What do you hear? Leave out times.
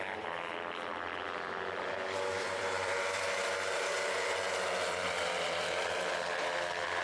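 A pack of Kawasaki 300-class racing motorcycles passing at high revs, several engines at once with pitches rising and falling.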